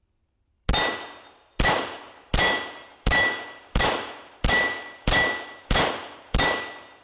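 Nine pistol shots from a CZ 38 .380 ACP handgun, fired at a steady pace about two-thirds of a second apart. Each shot is followed by the high, fading ring of a struck steel plate target.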